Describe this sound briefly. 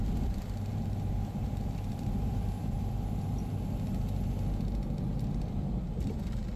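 Semi truck's diesel engine running steadily while the loaded truck is driven down the highway, a continuous low drone mixed with road noise. A deeper hum in the engine note fades in and out several times.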